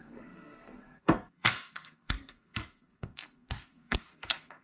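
Hard plastic 3D-printed parts being set down one at a time on a wooden floor: a series of sharp clicks and knocks, about two a second, starting about a second in.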